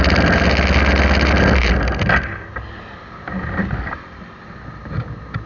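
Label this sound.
motorbike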